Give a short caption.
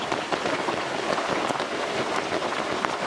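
Steady rain falling, a dense hiss of drops, broken by a few brief dropouts where the shots change.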